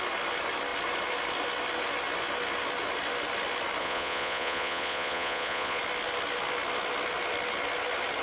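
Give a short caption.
Rock drill on a face-drilling rig's boom boring into a rock face: a loud, steady, continuous drilling noise.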